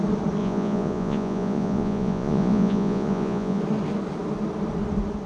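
A colony of wild honeybees buzzing around their nest in a steady low hum, with a few faint ticks.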